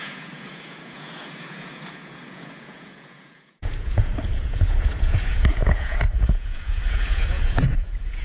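Steady rush of wind and sea for about four seconds, then an abrupt change to loud water rushing and splashing along the hull of a sailing yacht under way, with heavy wind buffeting on the microphone.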